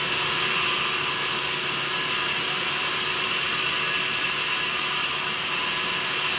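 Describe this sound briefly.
Sawmill band saw running steadily with a constant whine.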